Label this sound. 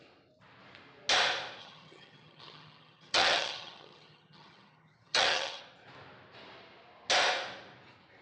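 barbell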